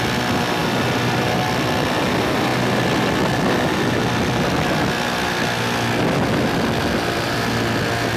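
Paramotor engine and propeller running steadily in flight, heard from the aircraft itself.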